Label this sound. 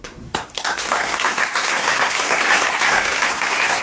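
audience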